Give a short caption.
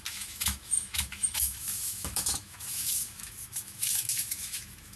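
Scissors snipping through stiff brown pattern paper, with the paper sheets rustling and sliding as they are handled and laid flat. There are a few sharper clicks along the way.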